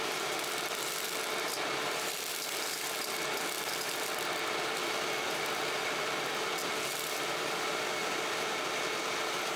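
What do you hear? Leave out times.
Hoover WindTunnel Self-Propelled bagless upright vacuum (Model U6630) running steadily with a fixed motor whine, its hose and crevice tool sucking up small debris from carpet, with bits rattling up the hose.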